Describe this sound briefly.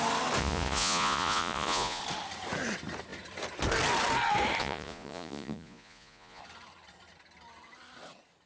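Pickup truck engine running hard with tyres skidding and squealing, mixed with growling voices and scuffling.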